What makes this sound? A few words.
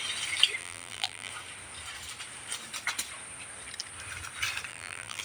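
footsteps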